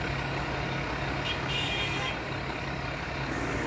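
Fire truck engine idling with a steady low hum. About one and a half seconds in comes a brief high-pitched squeal lasting under a second.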